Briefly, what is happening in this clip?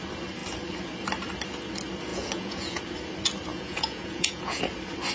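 Wooden chopsticks clicking and scraping against a ceramic bowl as food is picked up, a scattering of sharp clicks, along with close-up chewing. A faint steady hum runs underneath.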